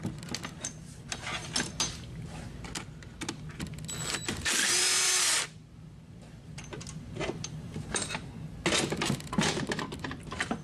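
Cordless impact driver running for about a second, about four seconds in, backing out a 10 mm transmission-case bolt. Scattered metallic clinks and knocks of bolts and tools against the aluminium case come before and after it.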